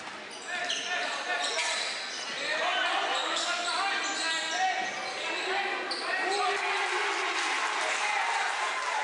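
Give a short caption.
Basketball dribbled on a hardwood gym floor, amid the overlapping voices of players and spectators echoing in the gym.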